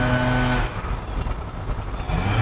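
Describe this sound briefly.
Cordless drill driving screws down through a deck top rail into the beam below.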